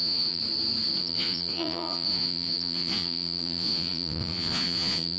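Crickets trilling steadily in one unbroken high tone, with a few faint clicks and a brief voice about two seconds in.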